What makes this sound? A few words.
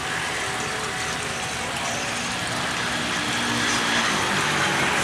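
electric train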